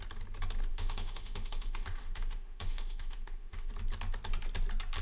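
Typing on a computer keyboard: a fast, continuous run of keystrokes as an email address is entered.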